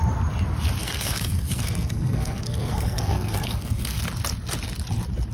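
Dry fallen leaves rustling and crackling as hands push through them, with a steady low rumble of wind on the microphone.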